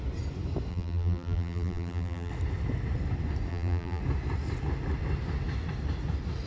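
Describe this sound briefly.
Steady low rumbling noise with a faint hiss over it, unbroken and without distinct events.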